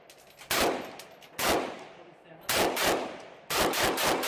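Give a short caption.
Rifle fire at an outdoor range.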